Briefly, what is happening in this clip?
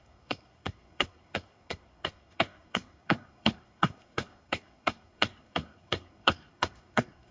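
Carving axe chopping a banksia wood spoon blank on a chopping stump.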